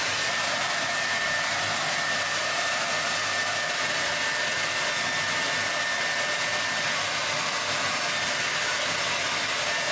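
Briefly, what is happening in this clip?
Hair dryer blowing steadily with a thin, steady whine in its noise, drying a wet Shetland Sheepdog's coat after a bath.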